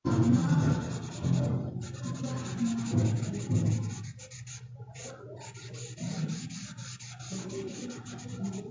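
Charcoal pencil scratching on sketchbook paper in rapid back-and-forth strokes, shading in a dark area of hair. The strokes stop near the end.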